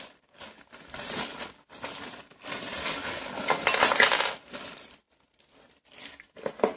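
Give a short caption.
Plastic zip bags crinkling and a cardboard box being handled, with metal accessory blades clinking inside the bags in irregular bursts.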